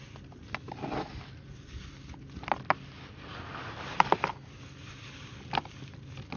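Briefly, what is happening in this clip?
Dry red dirt chunks crushed and crumbled by hand in a tub: irregular gritty crunching and crackling, with crumbs falling back onto the pile.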